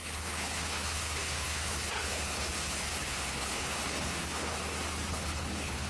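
Steady rushing, hissing noise over a constant low machine hum, with one short sharp tick about one and a half seconds in.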